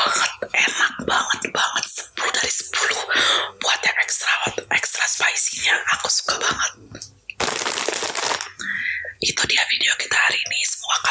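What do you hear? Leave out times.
A woman whispering in Indonesian close to a microphone, ASMR-style.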